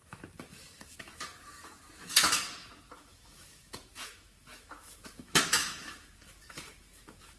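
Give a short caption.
A hex dumbbell and a padded weight bench knocking and rattling as the weight is set down and picked up again to switch sides.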